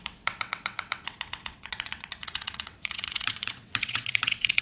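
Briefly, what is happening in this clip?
Typing on a HIBI June 60% mechanical keyboard: silicone tray-mounted case, FR4 plate, lubed CK x Haimu Pastel Peach switches and CYL Sloth keycaps.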